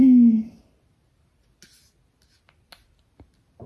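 A woman's short closed-mouth hum, falling in pitch, then a few faint taps on a phone as she searches her messages: four soft clicks spread over the next three seconds.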